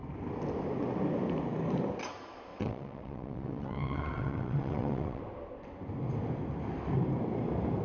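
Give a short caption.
Skateboard wheels rolling continuously over a concrete skatepark floor and ramps, with a few sharp clacks of the board hitting the ground.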